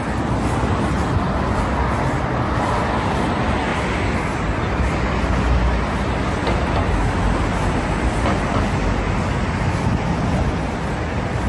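City street traffic: a steady rumble of passing vehicles, swelling about halfway through and again near the end, with a few faint sharp clicks.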